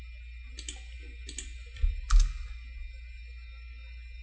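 A few sharp clicks from working a computer, about a second in and again around two seconds in, with two low thumps around the middle, over a steady low hum.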